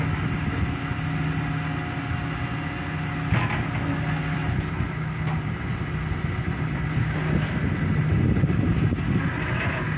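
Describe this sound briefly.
Whole tuna being handled with a gaff hook on a metal truck bed: a few knocks and scrapes as the fish are dragged and set down, over a steady machinery hum.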